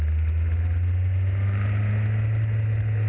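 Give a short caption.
Motorcycle engine running under way at town speed.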